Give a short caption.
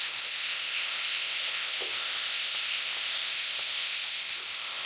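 Strips of raw turkey breast searing in hot clarified butter in a frying pan: a steady sizzle with a few small pops.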